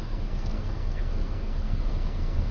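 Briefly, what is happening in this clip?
Low, steady road and engine rumble of a car driving at city speed, heard from inside the cabin.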